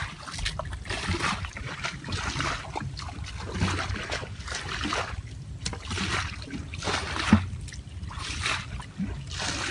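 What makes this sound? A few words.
water splash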